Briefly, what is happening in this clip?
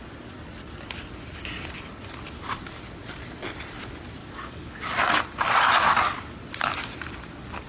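Potting mix being pressed and pushed into a small plastic plant pot by hand: faint scratching and ticking.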